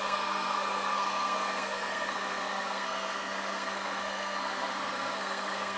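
Paint-stripper heat gun running steadily on its low setting: a constant rush of blown air with a steady hum and whine from its fan motor.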